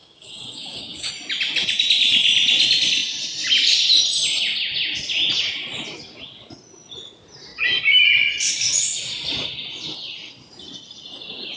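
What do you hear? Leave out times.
Songbirds chirping and trilling in phrases that come and go.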